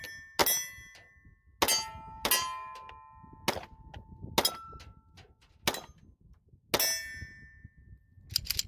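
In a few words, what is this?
pistol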